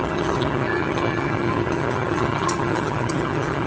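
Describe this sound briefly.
Hands kneading and pressing fuller's earth (multani mitti) clay in a plastic bowl, faint scattered clicks of the crumbly clay over a steady low hum.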